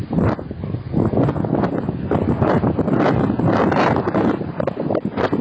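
White stork working its bill through the twigs and straw of its nest, giving a dense, irregular rustling and crackling that starts abruptly and keeps on without a break.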